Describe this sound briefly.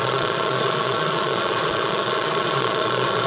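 Steady hum of the electric motor driving a potter's wheel.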